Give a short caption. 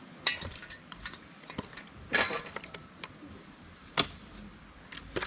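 A knife cutting pieces of cooked meat by hand over a stainless steel bowl: a handful of separate clinks and taps as the blade and meat hit the bowl.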